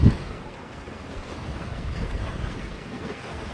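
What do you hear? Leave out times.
Wind blowing over the microphone outdoors, swelling and easing in gusts.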